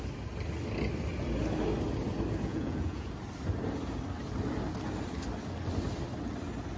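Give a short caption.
David Brown 995 tractor's diesel engine running.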